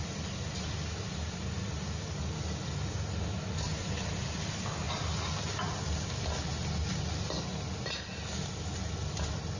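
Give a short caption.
Dried anchovies (ikan bilis) frying in hot oil in a stainless steel wok.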